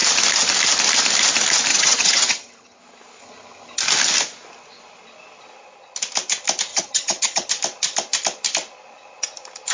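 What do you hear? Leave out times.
Precisa 160-12 electro-mechanical adding machine, running without its case, its motor-driven mechanism cycling in repeated bursts as keys are pressed.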